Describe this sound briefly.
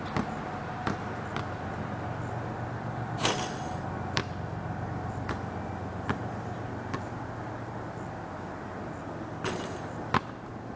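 A basketball bouncing on a concrete driveway.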